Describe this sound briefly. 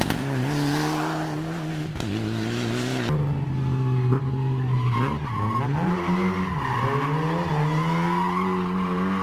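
Rally cars driven hard on a tarmac stage: engines revving up and falling back between gear changes as the cars slide, with tyre squeal. The clips are cut together.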